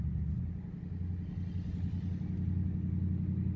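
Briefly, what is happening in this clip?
Low engine and exhaust rumble of a 1962 Dodge Custom 880 cruising in traffic, heard from inside a following car. It swells and eases several times as the car speeds up and backs off.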